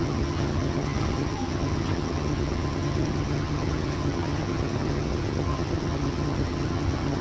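JR West 105 series electric train running: a steady rumble of motors and wheels on the rails, heard from inside the car.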